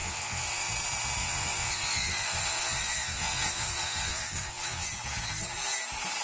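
Dremel rotary tool spinning a white detail abrasive brush whose bristles rub across the back of a scroll-sawn wood piece, scrubbing off the tear-out fuzz along the cut edges. A steady high whine with a rubbing, scrubbing noise; the whine shifts pitch about one and a half seconds in, and the scrubbing turns uneven from about four seconds in.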